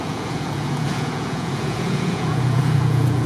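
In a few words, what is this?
traffic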